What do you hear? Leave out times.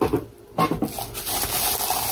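A couple of knocks from handling the mug's cardboard box.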